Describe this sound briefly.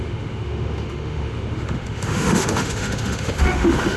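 Rear-loader garbage truck running its packer.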